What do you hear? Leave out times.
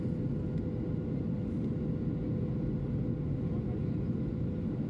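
Steady cabin noise inside a Boeing 737-800 in flight: the even drone of its CFM56-7B turbofan engines and the airflow, with a steady hum tone running through it.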